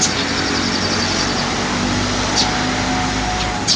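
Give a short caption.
Distant city traffic as a steady rumble and hiss.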